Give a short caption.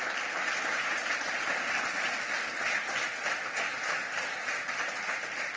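Audience applauding.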